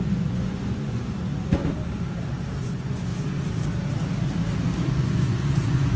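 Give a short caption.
Steady low rumble of an engine running close by.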